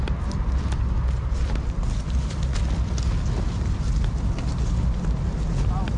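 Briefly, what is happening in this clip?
Footsteps of a person running across grass with wind buffeting the microphone: a steady low rumble broken by many small clicks and rustles.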